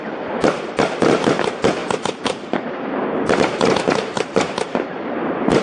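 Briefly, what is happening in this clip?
A Lesli Bloodhound 25 mm compound firework cake firing a fast, unbroken barrage: shells launching and bursting in a dense run of sharp bangs, one on top of the next.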